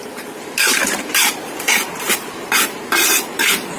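Steel trowel scraping and mixing wet cement mortar on a concrete floor, a batch for patching a water tank: a run of about seven short scraping strokes starting about a second in, the last the longest and loudest.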